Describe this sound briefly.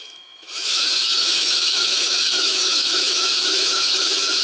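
Kyosho Blizzard RC snowcat's electric drive whining in several short bursts of throttle, its pitch rising and falling with speed.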